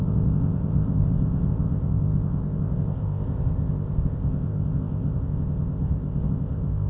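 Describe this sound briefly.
Steady road and wind noise of a BMW i3 electric car driving at speed, with no engine note.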